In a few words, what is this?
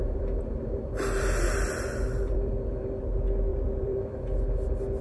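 breathing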